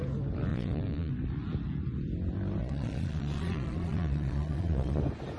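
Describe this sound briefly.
Dirt bike engines revving.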